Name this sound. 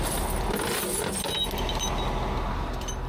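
rigging gear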